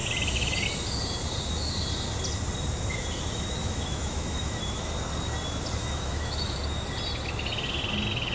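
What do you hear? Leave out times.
Rainforest ambience: a steady rush of falling water under a chorus of insects, with thin steady high trilling tones and scattered chirps.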